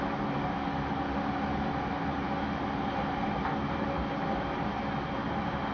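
Steady hum and whir of an E231-series electric commuter train standing still, with a few steady tones running through it and a single click about three and a half seconds in.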